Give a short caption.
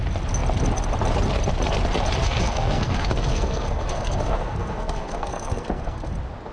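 Suzuki four-wheel drive rolling over a loose stone and gravel track.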